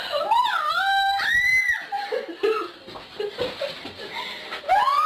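Women shrieking and laughing, with high squeals that glide up and down; a long rising-and-falling squeal near the end.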